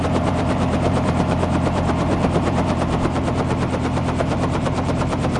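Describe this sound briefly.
Small helicopter running on the ground, its main rotor turning with a rapid, steady blade chop over the steady hum of the engine.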